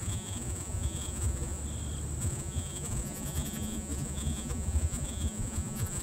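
Cricket chirping faintly in short, evenly spaced chirps, a little more than one a second, over a steady high whine and a low rumble.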